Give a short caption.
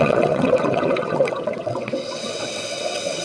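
Scuba breathing heard underwater.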